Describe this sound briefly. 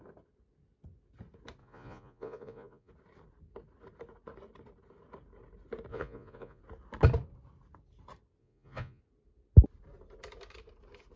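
Toy packaging being opened and handled by hand: stop-start rustling, crinkling and tearing.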